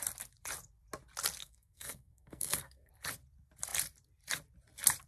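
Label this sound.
slime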